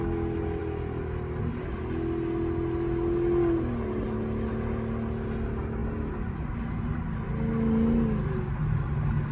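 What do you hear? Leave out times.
A sixth-generation Camaro SS's LT1 V8, fitted with headers and a cold air intake, heard from inside the cabin at highway speed. It gives a steady drone over road rumble.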